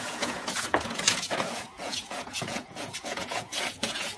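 A cat pawing and scraping at paper in a printer's output tray: an irregular run of short scratchy, rustling strokes against the paper and the plastic tray.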